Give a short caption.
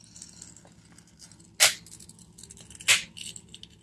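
Paper and sticker sheets being handled.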